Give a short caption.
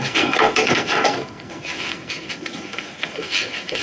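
Broom bristles scraping and brushing across a tiled floor in short bursts while puppies scuffle and tug at the broom head.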